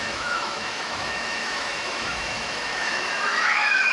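Handheld leaf blower running steadily, a rushing of air with a thin whine. Children's voices rise over it near the end.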